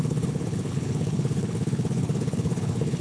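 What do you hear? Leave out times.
Racing ride-on lawnmowers' small petrol engines running as the mowers drive over a muddy track.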